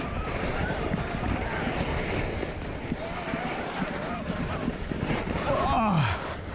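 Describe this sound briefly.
Electric mountain bike's motor whining under pedalling, its pitch wavering, over the steady noise of tyres running on wet snow and wind on the microphone.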